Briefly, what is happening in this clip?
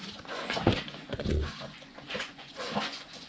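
Small dogs whimpering in short, separate bursts, with snuffling and soft rustling of blankets in between, while a miniature pinscher and a pug are stuck in a mating tie.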